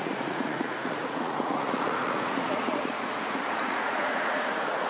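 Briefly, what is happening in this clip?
Urban traffic noise swelling and ebbing as vehicles pass.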